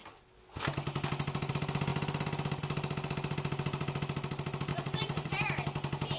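The single-cylinder four-stroke engine of a long-stored 1975 Honda CB125S motorcycle running, brought back to life after 33 years sitting. It stumbles and drops out briefly, then catches again about a second in and runs steadily with a fast, even firing beat.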